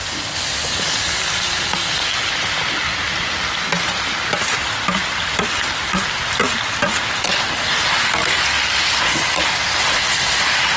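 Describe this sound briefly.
Meat and bok choy sizzling in a steel wok as they are stir-fried, with frequent sharp clicks and scrapes of a metal spatula against the wok.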